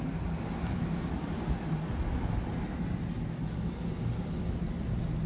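Steady road noise inside a moving car, with engine and tyres running on a wet road under a low steady hum.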